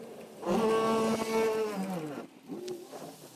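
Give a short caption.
Pickup plow truck with a tailgate salt spreader running past close by.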